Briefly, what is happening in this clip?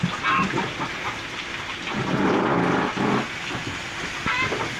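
Water splashing and dripping.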